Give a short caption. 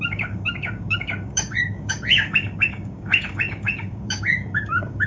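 Cockatiel singing: runs of rapid chattering notes broken by whistled rising and falling glides.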